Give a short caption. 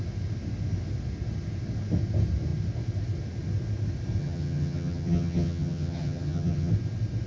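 Passenger train coach running over the rails: a steady wheel rumble.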